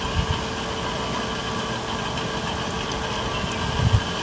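Electric rotisserie motor humming steadily as it turns the chicken on the spit, with a few soft low thumps of wind on the microphone.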